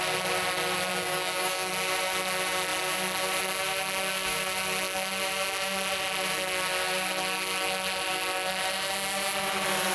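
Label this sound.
drone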